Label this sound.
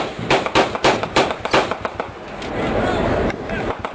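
gunfire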